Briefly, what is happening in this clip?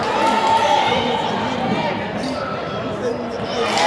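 Basketball bouncing on a hardwood gym floor during play, with voices echoing around the gym.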